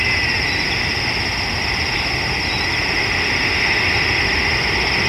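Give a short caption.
Steady chorus of insects: a continuous high ringing in two pitches.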